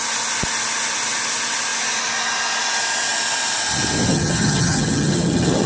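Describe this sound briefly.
Vintage Magnum revolver-shaped hair dryer switched on.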